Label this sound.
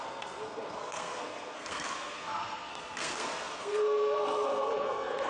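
badminton racket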